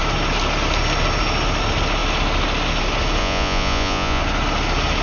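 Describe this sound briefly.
Heavy rotator tow truck's diesel engine running steadily, with a faint high whine above it.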